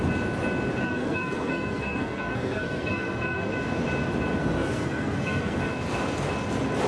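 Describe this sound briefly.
Freight train of autorack cars rolling past: a steady rumble of steel wheels on rail with a few clanks along the way, and a steady high whine over it.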